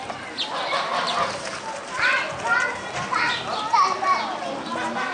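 Children's voices and chatter in the background, coming and going in short calls and exclamations.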